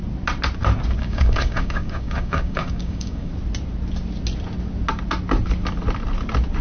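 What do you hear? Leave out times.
Sparse, faint clicks and light taps of a small screwdriver and tiny screws on a laptop's metal hard-drive caddy and plastic chassis as the caddy screws are taken out.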